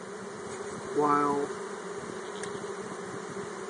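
Italian honeybees from a freshly shaken-in package humming steadily over an open hive, the hum of a disturbed colony. A brief voice sounds about a second in.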